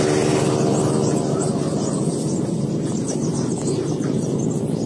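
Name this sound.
drone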